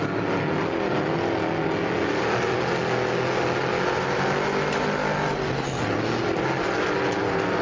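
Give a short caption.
Dirt-track Sportsman modified's V8 engine heard from inside the open cockpit under racing load, its revs rising and falling repeatedly as the car laps the oval.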